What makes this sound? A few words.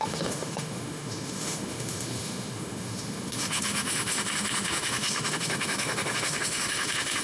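obsidian knapping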